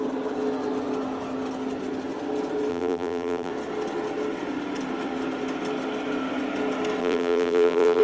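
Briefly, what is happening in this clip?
LGB G-scale model trains in Rhaetian Railway livery running on garden-railway track: a steady motor hum with the rush of wheels on rail.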